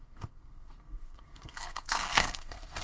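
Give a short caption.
A trading card pack wrapper being torn open.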